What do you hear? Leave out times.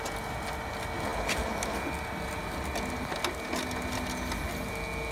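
HP Color LaserJet Pro MFP M177fw colour laser printer running as it prints and feeds out a page: a steady mechanical hum with a held high whine and scattered clicks.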